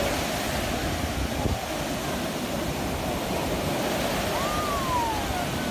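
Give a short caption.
Surf breaking on a sandy beach: a steady rush of waves.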